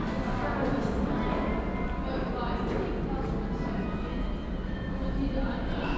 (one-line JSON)
{"title": "cologne, josef-haubricht hof, vhs, klanginstallation zu plan08", "date": "2008-09-23 09:19:00", "description": "temporäre klanginstallation zu plan08 von johannes s. sistermanns in den paternostern der volkshochschule köln\nsoundmap nrw: social ambiences, art places and topographic field recordings", "latitude": "50.94", "longitude": "6.95", "altitude": "56", "timezone": "Europe/Berlin"}